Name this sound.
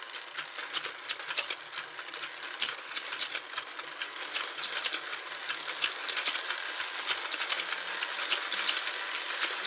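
toy fishing game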